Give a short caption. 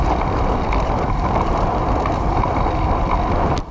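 Steady rolling noise of a recumbent trike moving along a concrete bike path, mixed with wind rushing over the trike-mounted camera's microphone.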